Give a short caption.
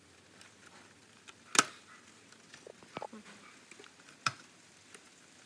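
Three sharp clicks with a few softer ticks between the first two, from needle-nose pliers gripping and working wires inside an opened stereo's chassis.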